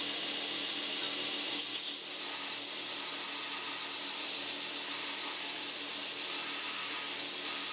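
Home-built 2x72-inch belt grinder running on its 2 hp electric motor, a steady motor-and-belt hum, with a piece of metal being ground on the belt at the platen: a hissing grinding rasp that sets in about one and a half seconds in.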